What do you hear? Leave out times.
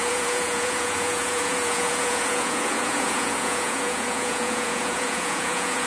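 Maxis twin-motor manual carpet washing machine running steadily, its two round scrubbing heads working over a soapy carpet: a constant motor hum with one steady tone.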